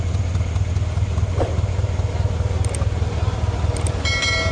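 An off-road vehicle's engine running with a steady low drone. About four seconds in, a brief high-pitched tone joins it.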